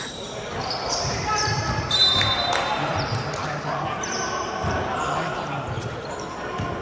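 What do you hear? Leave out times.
Basketball being dribbled and bounced on a court, short repeated knocks scattered through the play, with people's voices in the background.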